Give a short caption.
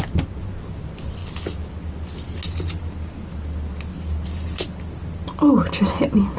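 Yellow wooden pencil being twisted in a small handheld pencil sharpener, the blade shaving the wood in short crisp scrapes at irregular intervals.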